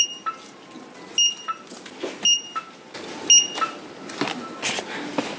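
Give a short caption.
Handheld barcode scanner at a shop till beeping as items are scanned one by one.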